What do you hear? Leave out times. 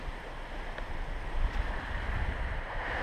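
Open-sea waves and wind rushing past a sailing catamaran under way.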